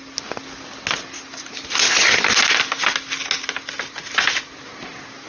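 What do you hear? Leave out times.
A sheet of scrap paper rustling and crinkling as it is handled, with a few light clicks and taps.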